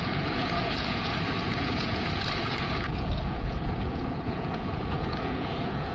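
Steady rushing noise with a faint continuous hum and scattered light crackles, unchanging throughout.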